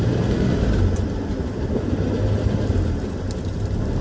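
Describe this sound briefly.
1974 Ford F-250's 4.9-litre straight-six running just after starting on a newly fitted carburetor, not yet settled to an idle and rising and falling a little in revs. A little tick-tick-tick comes from it, which the owner can't place as lifters or ignition arcing.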